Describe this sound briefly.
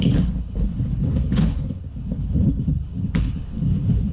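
Scattered light clicks and knocks of a motherboard being fitted against a steel PC case and its I/O shield, over a steady low rumble.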